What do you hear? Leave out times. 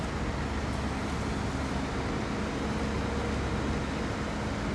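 Heavy Mercedes-Benz Actros trucks' diesel engines running steadily under load, a continuous low drone with road noise.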